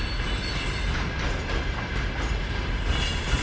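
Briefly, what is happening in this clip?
Container freight train's wagons rolling past at speed: a steady rumble and clatter of wheels over the rails.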